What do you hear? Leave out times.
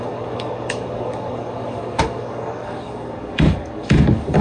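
A few light clicks of a kitchen knife working an avocado on a cutting board.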